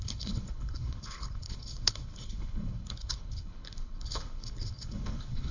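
Small handling noises: a plastic parts bag rustling and scattered light clicks as a small brass boiler sensor and its fibre washer are picked up and fitted together by hand.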